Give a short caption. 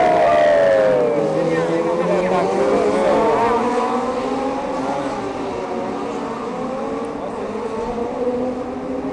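Legends race cars' Yamaha motorcycle engines racing round a street circuit, several engines at once revving and changing pitch through gears and corners.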